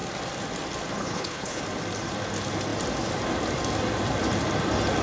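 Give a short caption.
Kurobe Gorge Railway narrow-gauge construction train, an electric locomotive hauling trolley cars, running past on the rails.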